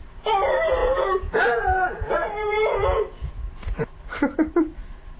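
A dog howling: two long howls with wavering pitch, followed by a few short calls near the end.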